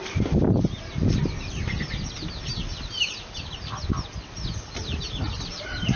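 Chicks peeping, a steady run of short, high chirps, with a few dull thumps mixed in; the loudest thump comes about half a second in.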